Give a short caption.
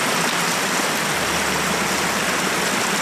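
Shallow floodwater running over the ground, a faint steady rush of flowing water.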